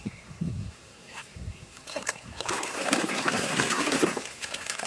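A few light knocks at the start, then water splashing and churning for about two and a half seconds as a small toy truck is swished through pond water to wash the mud off.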